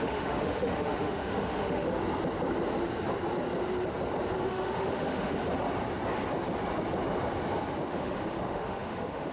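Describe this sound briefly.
JR East E233-series electric train pulling out of the platform: a brief high ringing tone and a sharp click early on.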